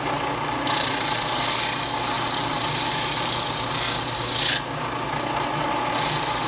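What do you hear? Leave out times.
Bench disc sander running steadily while a die-cast metal model truck cab is pressed against the disc and ground thinner.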